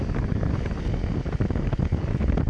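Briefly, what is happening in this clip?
Honda CRF250 Rally's single-cylinder four-stroke engine running under throttle as the bike is ridden along a muddy dirt track, heard from a helmet-mounted camera.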